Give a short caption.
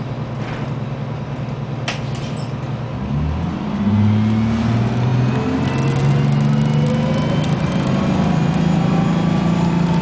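The two-stroke Detroit Diesel 6V92TA V6 diesel of a 1994 New Flyer D40 bus, heard from inside the cabin.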